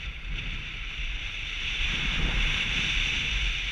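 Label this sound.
skis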